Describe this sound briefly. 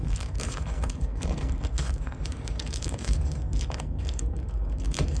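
Clear plastic sleeve and paper cards rustling and crinkling as they are handled, slid into the sleeve and pressed flat, in irregular crackles with a few sharper ones.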